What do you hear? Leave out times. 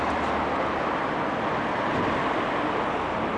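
City street noise: a steady hiss and rumble of traffic that slowly fades.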